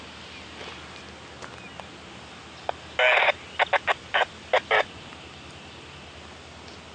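Harsh bird calls about three seconds in: one longer call followed by a quick run of six or so short ones, over a quiet outdoor background.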